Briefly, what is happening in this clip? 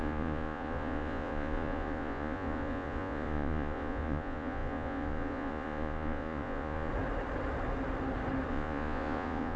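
Nakto F6 electric fat bike running at a steady cruising speed: a constant hum from its rear hub motor and fat tyres rolling on asphalt, over a rumble of wind on the microphone.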